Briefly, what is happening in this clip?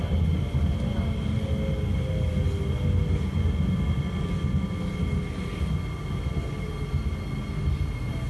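Kawasaki & Nippon Sharyo C751B metro train heard from inside the car as it brakes into a station.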